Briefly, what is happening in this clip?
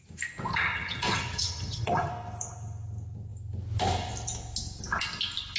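Water drops falling one by one into a pool in a cave, each a sharp plink with a short pitched ring and echo.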